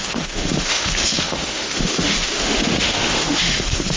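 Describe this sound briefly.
Long-handled brush scraping wet snow off greenhouse roof panels, with freezing rain falling as a steady crackling patter full of small ticks.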